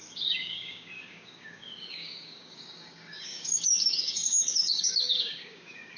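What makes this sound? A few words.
bird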